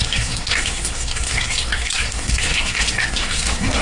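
Chicken egg rolls deep-frying in hot oil in a stainless steel pot: a steady sizzle made of many small crackling pops.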